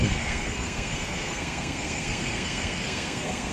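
Steady jet aircraft noise, an even rushing sound that holds constant throughout.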